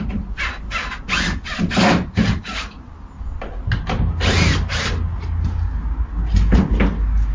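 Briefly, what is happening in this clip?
Cordless drill-driver run in many short bursts, backing out the screws that hold fence panels to a wooden gate post.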